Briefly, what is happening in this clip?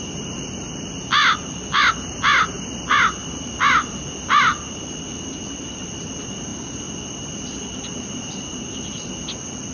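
Insects, such as crickets or cicadas, keep up a steady high-pitched drone. Over it a bird gives two series of short, loud, repeated calls.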